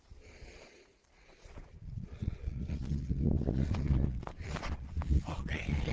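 Wind buffeting a handheld phone's microphone outdoors: a low, uneven rumble that swells about one and a half seconds in and stays loud, with a few footsteps near the end.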